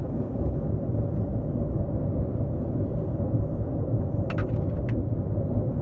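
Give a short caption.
Steady rumble of a passenger train running on the rails, heard from inside the coach.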